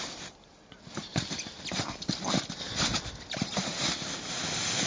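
Boots crunching and shuffling in packed snow against a plastic sled, a series of irregular crunches, then a hiss that grows louder over the last second or so as the plastic sled slides over the snow.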